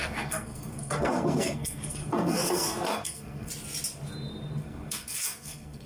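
Metal parts or tools clinking and rattling as they are handled, with a few short scraping or rustling noises in between.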